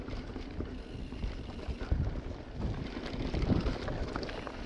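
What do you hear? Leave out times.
Mountain bike riding along a dirt trail: tyres rolling and the bike knocking and rattling over roots and rocks, with wind on the microphone.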